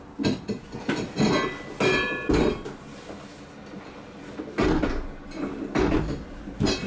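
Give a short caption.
Irregular knocks and clatters, a few with a brief ringing tone, as a Starlink dish on its tripod is worked out through a roof window, bumping against the window frame and roof tiles.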